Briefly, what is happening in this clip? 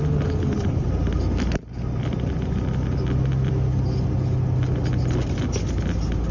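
Peterbilt 379 semi truck's diesel engine running loudly and steadily.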